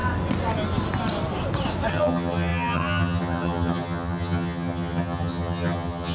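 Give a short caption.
Players' shouts and calls across a football pitch, with scattered sharp thuds of the ball being kicked and a steady outdoor background.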